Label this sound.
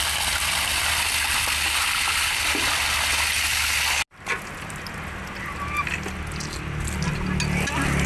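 fire hydrant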